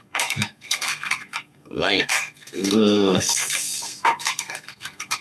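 Small metal nails clinking and rattling, a run of short sharp clicks as they are rummaged through to pick out a tiny one. A brief wordless vocal sound comes twice, about one and a half and two and a half seconds in.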